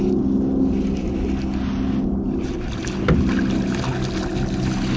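A boat motor running with a steady low hum, and a single sharp click a little past three seconds in.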